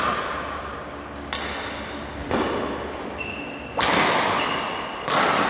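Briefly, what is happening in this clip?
Badminton rally.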